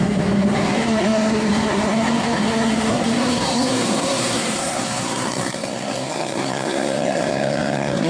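Minibike engines, small single-cylinder motors, running hard at full throttle as the bikes launch and race down the street. The engine note swells as a bike passes close, then its pitch bends and eases as the bikes pull away.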